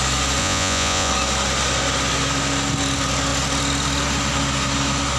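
Diesel engine of a loaded Mitsubishi Canter light dump truck pulling up a steep grade as it passes close by, a loud, steady low engine note.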